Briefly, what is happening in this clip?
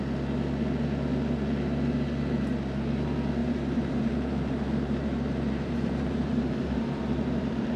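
Compact diesel tractor engine running at a steady speed.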